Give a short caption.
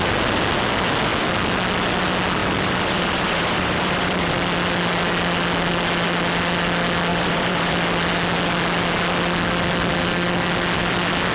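OS .40 FP two-stroke glow engine of a model plane running at a steady high pitch, very loud and harsh from a camera mounted right beside it, over a constant rush of propeller and air noise.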